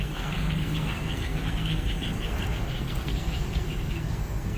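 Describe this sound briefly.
Birds chirping.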